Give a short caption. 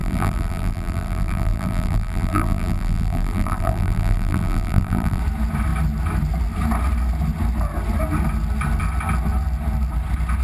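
IFA L60 4x4 truck driving, heard close under the chassis by the front wheel: a steady, heavy low rumble of engine and drivetrain mixed with tyre noise on wet gravel and water spraying off the wheel. It starts suddenly, with no let-up.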